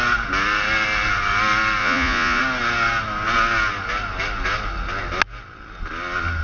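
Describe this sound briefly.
Dirt bike engine heard from on board, revving up and down as it climbs a rough trail.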